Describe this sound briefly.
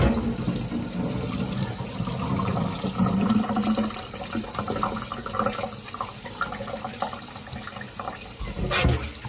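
Tap water running into a stainless mesh sieve of rice noodles held over a bowl in a steel sink.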